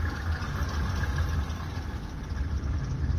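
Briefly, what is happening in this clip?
Steady low rumble of a car heard from inside the cabin: engine and road noise with no sudden events.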